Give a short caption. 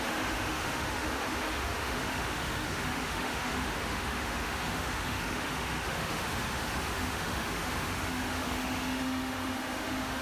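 Steady traffic noise inside a road tunnel: car and motorbike engines running and tyres on the road in slow traffic, with a steady low engine drone throughout.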